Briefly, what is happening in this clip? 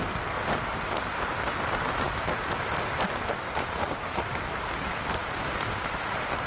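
Road and wind noise inside a moving car.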